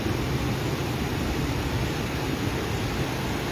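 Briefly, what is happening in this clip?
Muddy flash-flood torrent rushing down a boulder-strewn mountain riverbed: a loud, steady rush of fast water, deepest in the low end, without a break.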